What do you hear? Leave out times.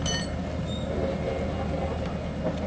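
A heavy engine running steadily, with scattered clinks and clicks of equipment being handled and faint voices.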